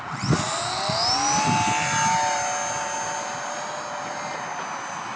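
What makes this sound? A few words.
RC plane motor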